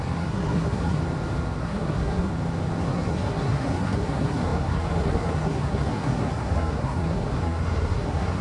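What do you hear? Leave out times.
Ikarus C42 ultralight aircraft in flight: its engine and propeller droning steadily, heard from inside the cockpit.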